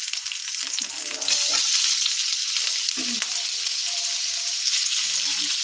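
Raw chicken pieces and sliced onion sizzling in a frying pan as they are stirred with a slotted spatula. The sizzle grows louder a little over a second in.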